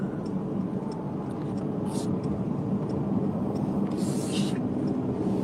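Steady drone of a car on the move, heard from inside the cabin, with two brief hisses about one and a half and four seconds in.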